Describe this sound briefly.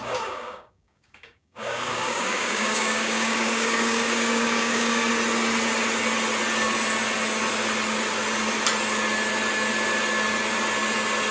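Motorized pasta machine running steadily, rolling a sheet of polymer clay sandwiched in a texturing sponge through its rollers.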